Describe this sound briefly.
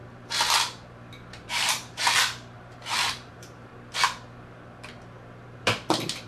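Beyblade X string launcher being pulled again and again.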